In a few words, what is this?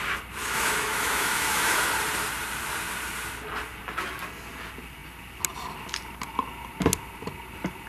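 drawing board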